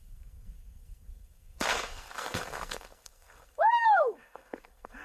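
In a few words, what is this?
revolver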